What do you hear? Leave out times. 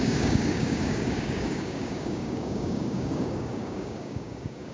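Wind buffeting the microphone as a steady low rumble.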